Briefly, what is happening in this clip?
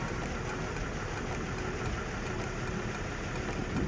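Bus engine idling, a steady rumble.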